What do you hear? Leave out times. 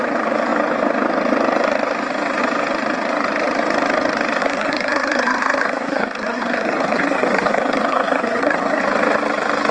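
Medical helicopter's rotors and engines running steadily as it flies in on its landing approach.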